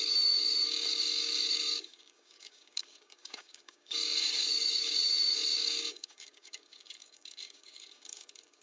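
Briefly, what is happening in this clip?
Drill press running and drilling through an aluminium flat bar: a steady whine with a high squeal.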